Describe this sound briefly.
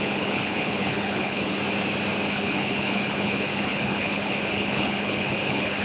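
FMB Omega hydraulic band saw running steadily, its blade cutting through solid bar stock.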